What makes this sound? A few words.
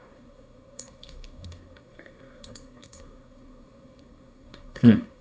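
computer mouse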